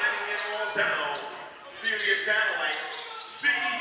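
Basketball game sounds on an indoor hardwood court: a ball bouncing, mixed with players' and spectators' shouts.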